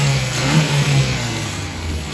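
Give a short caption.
Honda Insight ZE2's 1.3-litre LDA four-cylinder engine idling steadily.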